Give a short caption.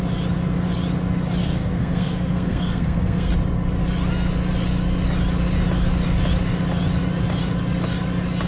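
Fishing boat's engine running steadily with an even, constant drone.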